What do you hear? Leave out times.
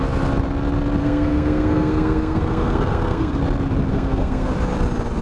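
KTM RC 390's 373 cc single-cylinder engine accelerating hard through the gears.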